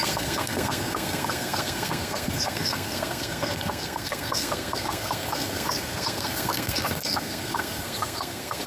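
Newly hatched bantam chicks peeping: a steady run of short, high, falling peeps, several a second. A few light knocks come about seven seconds in.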